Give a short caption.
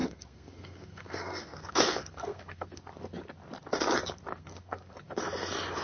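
Close-miked eating of saucy black-bean and spicy instant noodles with runny-yolk fried egg: wet chewing and mouth smacks, broken by a few longer slurps of noodles.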